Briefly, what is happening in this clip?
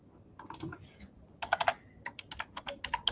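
Typing on a computer keyboard.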